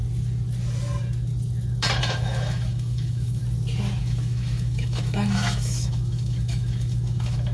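A nonstick frying pan set down on an electric coil burner with one sharp clank about two seconds in, followed by fainter knocks and clinks as it is handled. A steady low hum runs underneath.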